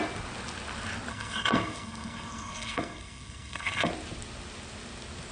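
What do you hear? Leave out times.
Diced onion sizzling in hot oil in a stainless wok as it is stirred with a spatula.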